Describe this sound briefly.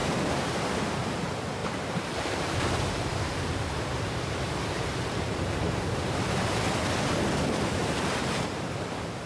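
Heavy storm surf on the Black Sea.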